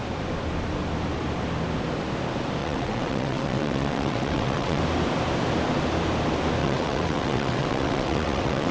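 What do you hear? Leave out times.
Water-damage drying equipment running together: many floor air movers and a dehumidifier give a steady rush of blown air with a low motor hum, the sound of a flooded building being dried out.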